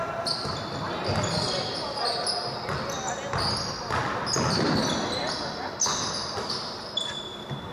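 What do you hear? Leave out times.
Basketball game on a hardwood gym court: the ball bouncing repeatedly while voices call out, echoing in the large hall.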